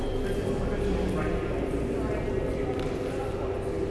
Radley, Abingdon, UK - Fencing ambience with contact alarms
In the last day of fencing course, the use of contact alarms are introduced. Therefore you can hear several bouts going on simultaneously. Appears to build in intensity of combat/competition